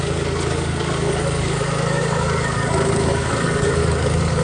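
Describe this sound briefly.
Engine-driven vibrating plate compactor running steadily as it is walked over a crushed-stone Type 1 sub base, compacting it before paving. The engine hum and plate rattle hold steady.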